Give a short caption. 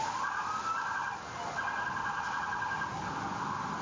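Several NYPD police vehicle sirens sounding at once in a fast, rapidly repeating yelp.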